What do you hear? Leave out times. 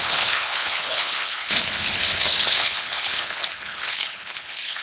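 Sliced potatoes and vegetables sizzling as they are stir-fried in a metal kadai, stirred with a metal spatula.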